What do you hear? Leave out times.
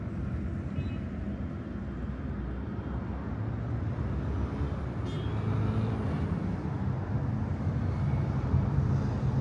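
Street traffic.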